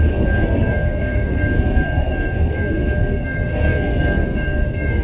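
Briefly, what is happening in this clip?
Freight train cars rolling past at close range: a steady rumble of steel wheels on rail, with a few clanks now and then. A steady high-pitched ringing tone carries on throughout.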